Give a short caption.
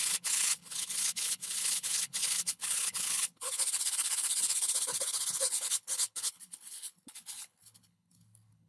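Snap-off utility knife blade cutting through Depron XPS foam sheet: a run of short scratchy strokes.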